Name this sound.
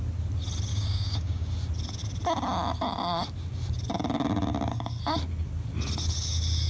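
dog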